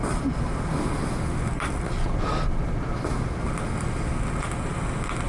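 A long draw on a draw-activated iQ OVS pod vape held at the lips: faint airflow as he inhales, with a few small clicks, the sharpest about one and a half seconds in.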